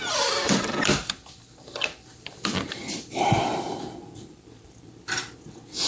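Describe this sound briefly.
A series of sharp clicks and knocks with short rustles in between.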